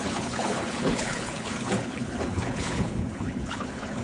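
Wind buffeting the microphone in a steady rumble, with water lapping against the boat's hull in small irregular slaps.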